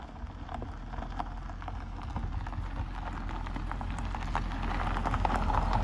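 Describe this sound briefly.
C6 Corvette V8 with its mufflers deleted, running at low speed and getting steadily louder as the car rolls up and passes close by. Gravel crackles under its tyres.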